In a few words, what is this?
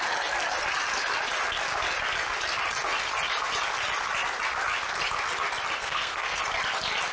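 applause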